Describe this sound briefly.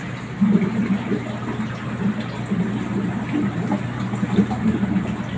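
Aquarium water running and bubbling steadily from the tank's filter or aeration, churning the surface.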